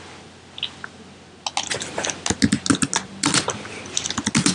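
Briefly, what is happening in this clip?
Typing on a computer keyboard.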